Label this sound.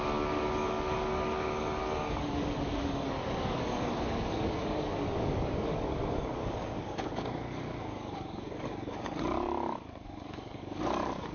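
vehicle engine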